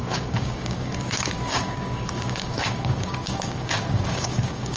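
Fluffy slime being squeezed and kneaded by hand, giving irregular small crackles and pops as trapped air bubbles burst, with a sharper pair of pops about a second in.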